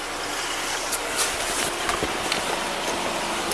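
Steady outdoor background noise picked up by a body-worn camera's microphone, with a few faint clicks and a sharper click near the end.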